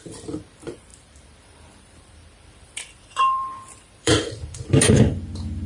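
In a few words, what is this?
spoon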